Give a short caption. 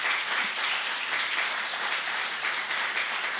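Audience applauding steadily, a dense sustained round of clapping.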